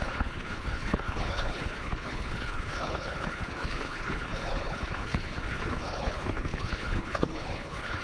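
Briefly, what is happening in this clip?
An electric mountain bike climbing a rough dirt trail.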